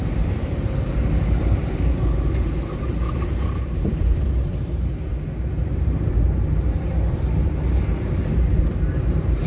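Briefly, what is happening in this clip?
Steady low rumble of a Nissan March (Micra) on the move: its engine and tyre noise, with the sounds of passing road traffic.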